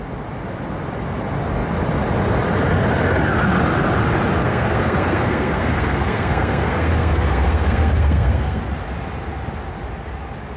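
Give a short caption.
Amtrak passenger train passing through the station at speed.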